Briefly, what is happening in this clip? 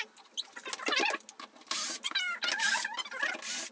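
Furniture-assembly handling noise played back sped up: scattered knocks and clicks with high squeaks as a wooden desk leg is twisted into its threaded white mount and moved about.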